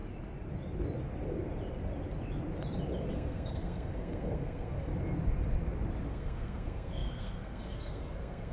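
Park ambience: small birds chirping in short runs of high, falling notes every second or two over a steady low rumble of background noise.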